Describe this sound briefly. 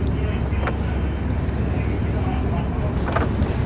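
Steady low rumble of engine and road noise inside a moving car.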